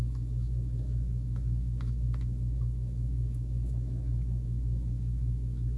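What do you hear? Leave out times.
A steady low hum.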